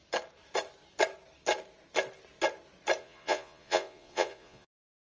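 A steady ticking, about two ticks a second and ten in all, over a faint hiss, which cuts off abruptly near the end.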